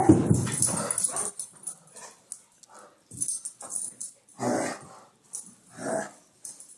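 Dog-like growls and barks in short separate bursts. A long loud burst comes at the start, then shorter ones about a second apart, and a longer growl near the end.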